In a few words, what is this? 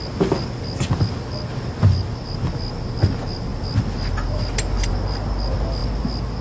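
cricket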